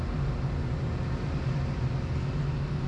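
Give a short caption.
Volvo 235EL excavator's diesel engine and hydraulics running under work, heard from inside the cab: a steady low drone with hydraulic whine tones that come and go. A few short knocks.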